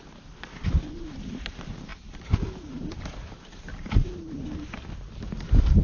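Rhythmic sounds of skate skiing on packed snow: a low thump about every second and a half as the skis push off and the poles plant, each followed by a short wavering hoot-like tone, with sharp pole clicks in between.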